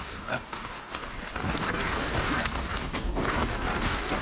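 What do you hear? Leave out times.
Mountain bike ridden over rough, rooty trail: tyres rattling on the ground, the bike clattering with many sharp knocks, and wind rumbling on the action camera's microphone.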